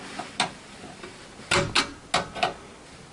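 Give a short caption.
Screwdriver levering and twisting at a stamped break-out slot cover in a computer case's sheet-steel rear panel: sharp metallic clicks, taps and scrapes in irregular clusters with short pauses, as the cover's tabs begin to work loose.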